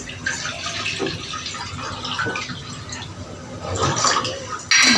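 Chilled water poured from a steel bottle into a glass bowl, a faint trickling and splashing that swells about four seconds in. A short sharp knock comes near the end.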